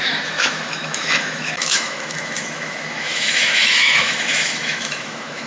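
Chopsticks clicking against ceramic dishes several times, the sharpest about one and a half seconds in. About three and a half seconds in comes a crisp rustling as a fried chive pancake is pulled apart with chopsticks.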